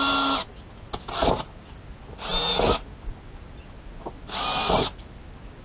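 Cordless drill boring screw holes through masking tape into a plastic battery box lid, in short half-second bursts of steady whine, three of them with a briefer burst between the first two.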